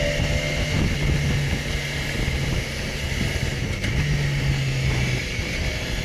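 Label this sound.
motorcycle engine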